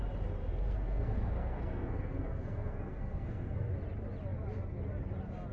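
Busy street-market ambience: many people talking at once over the low, steady rumble of a bus engine running close by.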